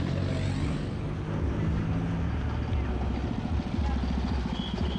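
A motor vehicle engine running close by: a low, steady hum that settles into a fast, even throb about three and a half seconds in, with crowd chatter underneath.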